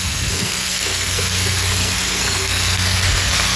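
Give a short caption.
Shredded cabbage sizzling as it is tipped onto a hot, oiled Blackstone flat-top griddle: a steady frying hiss.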